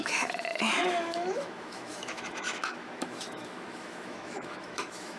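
Paper being folded and creased with a bone folder: rustling and scraping of the sheet, with a few sharp taps of the tool against the paper and table. A high child's voice sounds briefly, rising in pitch, about a second in.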